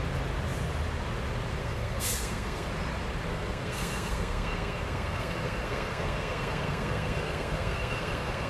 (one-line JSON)
{"title": "Sec., Xianmin Blvd., Banqiao Dist., New Taipei City - In the bus transfer station", "date": "2011-11-29 17:11:00", "description": "In the bus transfer station, Traffic Sound\nZoom H4n +Rode NT4", "latitude": "25.01", "longitude": "121.46", "altitude": "10", "timezone": "Asia/Taipei"}